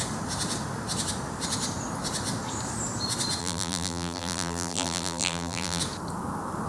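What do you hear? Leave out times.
Woodland ambience: a steady low rush with birds calling and chirping.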